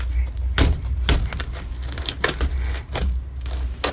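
Crunchy floam slime, clear-glue slime packed with foam beads, crackling and popping as fingers squeeze and poke into it, in a run of irregular snaps.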